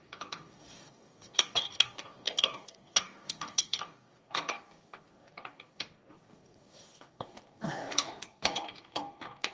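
Irregular clusters of sharp metallic clicks and clinks from a wrench on the nylock nut of a motorcycle's suspension-linkage pivot bolt, worked a small fraction of a turn at a time in a cramped spot.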